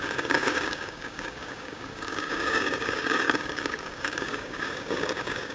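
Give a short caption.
Underwater noise picked up by a submerged camera.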